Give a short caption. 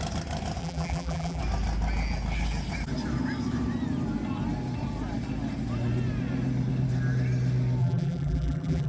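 An old GMC pickup truck's engine rumbles with a fast pulse as the truck drives slowly past.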